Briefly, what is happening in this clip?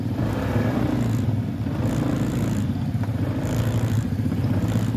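Motorcycle engine running at low speed while the bike rolls over loose gravel, with faint crackles from the stones under the tyres.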